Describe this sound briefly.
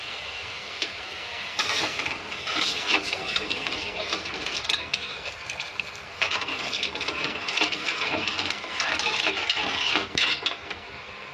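A steel spoon stirring sugar syrup in a metal pot, scraping and clinking against the sides and bottom over a steady hiss.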